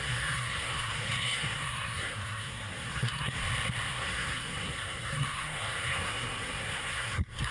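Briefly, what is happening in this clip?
Wind rushing over a skydiver's helmet-mounted camera microphone: a steady low rumble and hiss, broken by a few sharp clicks.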